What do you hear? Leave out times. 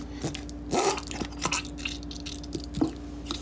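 A spoon scraping and clicking against a glass jar while scooping horseradish, with several sharp clicks.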